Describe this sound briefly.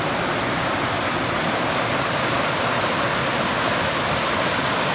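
Waterfall and river water rushing steadily, an even unbroken hiss.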